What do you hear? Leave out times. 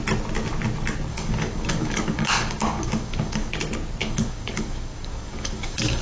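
Scattered light clicks and taps of 3D-printed plastic parts being handled and screwed together with a screwdriver.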